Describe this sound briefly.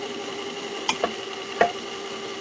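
Claw-game machine's electric motors running, heard over a video call.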